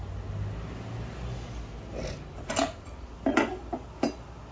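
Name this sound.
objects set down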